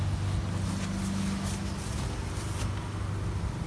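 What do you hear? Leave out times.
A steady low hum.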